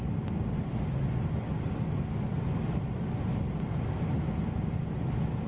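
Steady low rumble of an airliner cabin in cruise: engine and airflow noise, with two faint clicks.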